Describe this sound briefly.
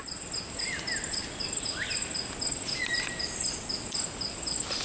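Steady high-pitched insect chorus, broken by a few sharp clicks.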